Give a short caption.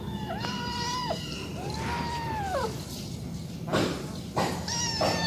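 Cats play-fighting.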